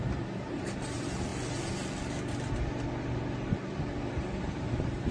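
A steady low mechanical hum, with a few sharp clicks and knocks from a screwdriver working the screws of a plastic compressor relay cover, one about three and a half seconds in and a cluster near the end.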